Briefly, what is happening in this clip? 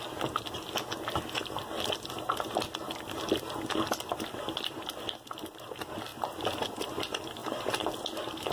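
A wooden spoon stirring thick, simmering rice pudding in a metal pot: wet stirring with many small irregular ticks.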